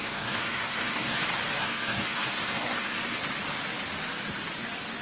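Arena crowd applauding, a dense even patter of clapping that fades gradually toward the end, as a boxing round closes.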